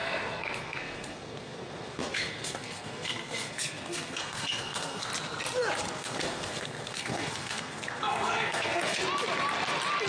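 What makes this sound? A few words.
table tennis ball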